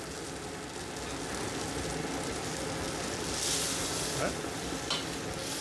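Beef round sizzling in a stainless steel pan as spooned-in papelón (cane sugar) melts and caramelizes around it, over the steady hum of a kitchen extractor hood. A louder hiss flares a little past halfway, and the spoon clicks sharply twice near the end.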